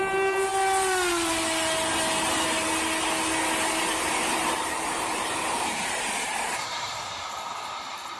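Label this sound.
train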